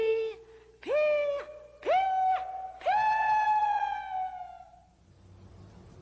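A voice singing "P" on four held notes, each higher than the last. The fourth note is held longest, about two seconds, and fades out near the end.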